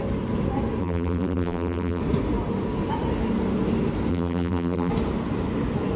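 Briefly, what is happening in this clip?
Steady low hum of a long passenger train standing at the station, with faint indistinct voices of people on the platforms.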